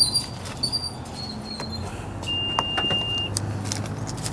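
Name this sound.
keys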